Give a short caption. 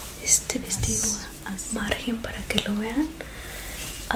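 A woman speaking softly, close to the microphone.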